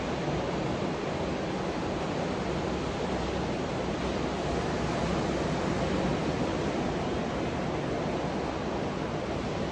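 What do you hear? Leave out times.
Steady rush of ocean surf, waves breaking continuously along the beach.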